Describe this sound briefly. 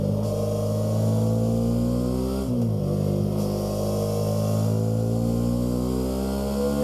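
Suzuki V-Strom 650's 645 cc V-twin engine, breathing through its stock exhaust, running stationary and being revved over and over. The engine note rises and falls.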